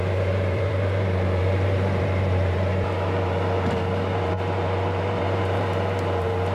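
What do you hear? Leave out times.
Bobcat 773 skid-steer loader's diesel engine running steadily at working revs as the machine drives and pushes brush.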